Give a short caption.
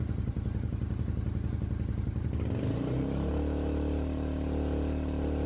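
Rebuilt single-cylinder engine of a Honda XR250 Tornado trail bike running, first at a low speed.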